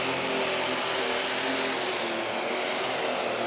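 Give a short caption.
Pro stock pulling tractor's turbocharged diesel engine running flat out under full load as it drags the weight-transfer sled.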